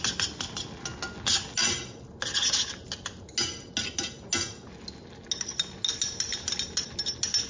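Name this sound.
chopsticks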